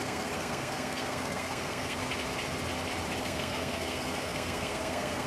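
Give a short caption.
Sand-making line machinery running: a steady mechanical drone of drive motors, a belt conveyor and a bucket-wheel sand washer.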